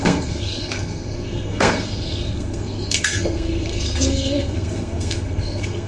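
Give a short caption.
Birds chirping in the background, with a few sharp clicks and knocks from handling.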